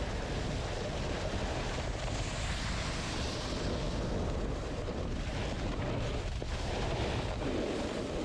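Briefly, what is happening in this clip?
Wind rushing and buffeting on the microphone of a snowboarder's camera, mixed with the hiss and scrape of the board sliding over hard, icy snow.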